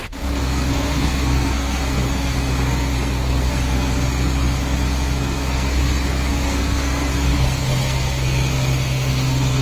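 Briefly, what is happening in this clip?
Boat under way: a rush of wind and water with an even, repeating pulsing.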